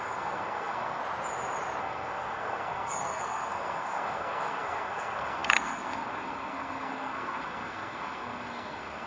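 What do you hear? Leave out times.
Outdoor lakeside ambience: a steady, even hiss of background noise.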